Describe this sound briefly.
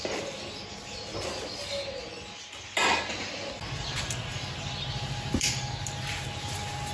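A few scattered knocks and clatters.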